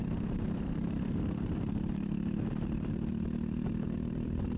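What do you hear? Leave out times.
Briggs & Stratton LO206 kart's single-cylinder four-stroke engine running under load on track, its revs climbing slowly along the straights.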